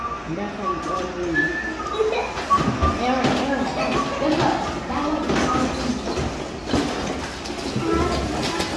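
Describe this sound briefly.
Indistinct background voices at a low level.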